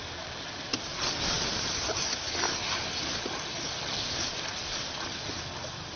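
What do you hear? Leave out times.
Onion-and-spice masala sizzling in hot oil in a metal kadai, with a spatula scraping and knocking against the pan as it is stirred.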